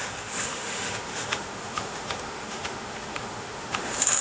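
Paper towel rubbing and dabbing alcohol-diluted flux off a circuit board, with light scattered ticks and a brief high hiss near the end.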